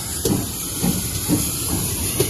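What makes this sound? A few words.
steam locomotive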